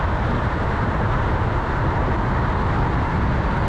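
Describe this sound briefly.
Steady wind noise over an action camera's microphone on a Dualtron Thunder electric scooter riding at speed, with a faint steady high whine.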